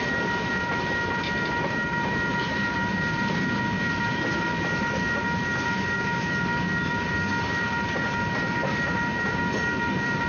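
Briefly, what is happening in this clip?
Freight cars rolling through a grade crossing, wheels clacking over the rail joints, while the crossing bells ring steadily. Over it a locomotive's multi-chime horn gives a horn salute.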